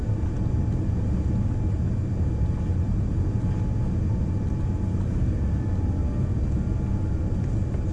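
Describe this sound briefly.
Steady low rumble inside the cabin of a Boeing 787-10 on final approach: Rolls-Royce Trent 1000 engine and airflow noise, with a faint steady tone running through it.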